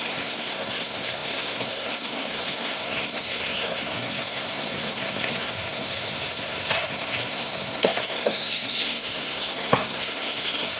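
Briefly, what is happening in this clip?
Flour-coated chicken pieces shallow-frying in hot oil in a pan: a steady sizzle.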